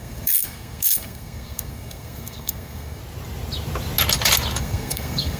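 A 3/8-inch ratchet with a 10 mm socket clicking as it loosens the ignition-coil hold-down nuts: two sharp clicks about half a second apart near the start, then a cluster of smaller clicks about three and a half seconds in.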